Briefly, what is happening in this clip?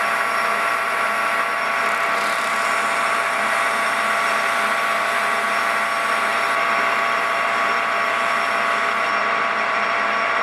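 Small lathe running steadily with a whining mix of motor and gear tones while a spinning piston is polished with 4600-grit sandpaper.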